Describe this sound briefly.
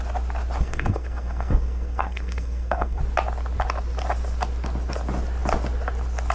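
Plastic toy screwdriver turning the plastic screws of a WolVol take-apart toy train by hand: irregular small plastic clicks and creaks.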